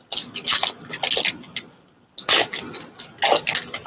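Foil wrapper of a Pokémon Fusion Strike booster pack being crinkled and torn open by hand, in irregular crackly bursts with a pause of about a second near the middle.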